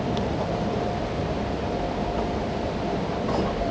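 Steady low rumble of lecture-room background noise, like ventilation, with two faint clicks, one about half a second in and one near the end.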